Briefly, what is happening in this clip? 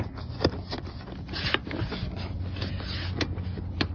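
A hand rubbing and brushing over a truck's ribbed plastic door sill plate, with scattered light clicks and knocks.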